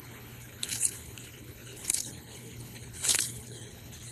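A tortoise biting into kale leaves: four short, crisp crunches about a second apart, over a steady low hum.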